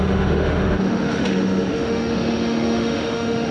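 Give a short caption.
Diesel engine running steadily at idle.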